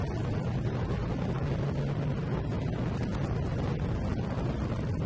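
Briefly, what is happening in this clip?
Harley-Davidson motorcycle's V-twin engine running steadily while riding slowly in traffic, heard as a constant low rumble, with a rush of wind noise on the bike-mounted microphone.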